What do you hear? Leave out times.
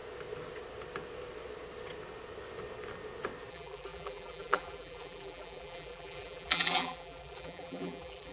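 Screwdriver driving small locking screws into a circuit board on an aluminium mounting plate: scattered light clicks and ticks of metal on metal.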